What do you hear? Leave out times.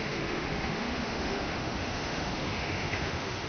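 Steady hiss of heavy rain and tyres on a wet road.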